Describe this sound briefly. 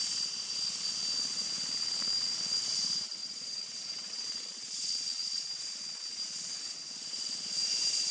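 Erickson S-64 Aircrane heavy-lift helicopter running.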